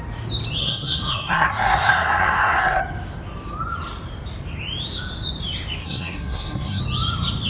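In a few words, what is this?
birds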